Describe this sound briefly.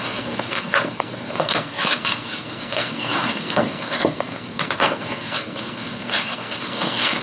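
Pages of a large paperback comic-strip book being handled and turned: faint, scattered paper rustles and short swishes.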